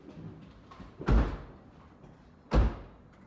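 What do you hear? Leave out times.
Two car doors slam shut.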